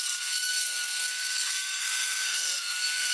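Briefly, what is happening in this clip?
Small electric rotary carving tool running at a steady high whine while its burr grinds into wood.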